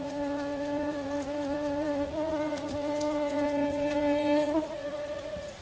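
A flying insect buzzing close to the microphone: one steady, slightly wavering hum with overtones, loudest a little before the end and then fading away.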